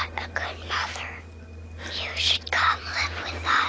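Whispered voice speaking several short phrases, heard through a small handheld device's speaker, with a steady low electrical hum underneath.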